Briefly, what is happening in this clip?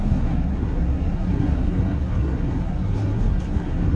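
Isuzu KB300's 3.0-litre turbo-diesel engine and stock exhaust, picked up from underneath the pickup as it drives.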